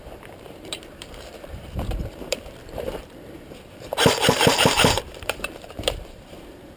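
Airsoft gun fired close by in a quick string of about six shots, a little under a second long, about four and a half seconds in. Faint clicks and knocks of movement are heard around it.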